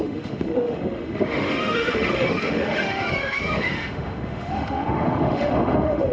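Wind buffeting the microphone over water slapping against a small boat's hull. From about a second in, a wavering high whine rises and falls in pitch for a few seconds.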